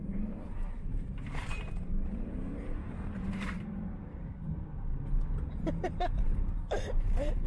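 Pickup truck's engine revving up and down while the truck drifts, heard from inside the cab over a steady low rumble, with a few sharp knocks.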